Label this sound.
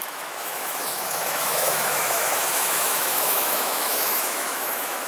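ambient noise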